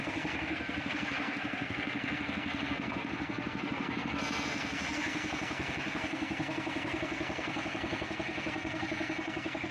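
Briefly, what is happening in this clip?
Engine of a homemade circular saw mill running steadily, with a fast, even firing rhythm.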